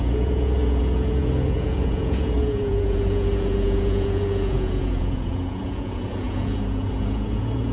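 Alexander Dennis Enviro300 single-deck bus heard from inside the saloon while driving: a heavy, steady engine and road rumble, with a steady whine that comes in about half a second in, drops a little in pitch and fades out a few seconds later.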